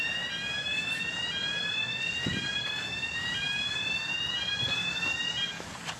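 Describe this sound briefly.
Swing bridge road-barrier warning alarm sounding a short rising tone over and over while the barriers lower across the road.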